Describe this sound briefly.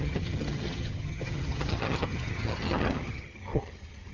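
Mountain bike descending a rough technical trail: loud wind rush on the camera microphone and the bike rattling over the ground.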